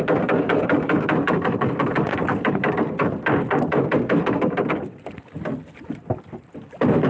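Gill net being hauled by hand over a boat's gunwale: rapid, irregular rustling and knocking of net, fish and hands against the hull, cut off suddenly about a second before the end.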